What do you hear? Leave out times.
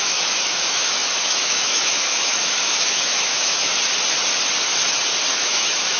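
Steady, even rushing hiss with no rhythm or change, brightest in the high treble.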